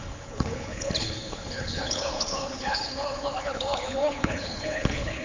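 Basketball players in a live drill on a hardwood gym floor: sneakers squeaking in short high-pitched chirps, a few sharp knocks from the ball, and players calling out faintly.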